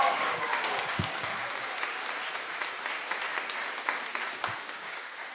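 Audience applauding, the clapping fading out steadily.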